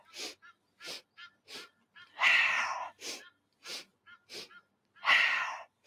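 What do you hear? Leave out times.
A woman doing the yoga breath of joy: three short, quick inhalations.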